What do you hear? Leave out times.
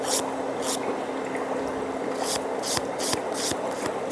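Nail file scraping across toenails in short, quick strokes, coming in runs of several strokes with brief pauses between.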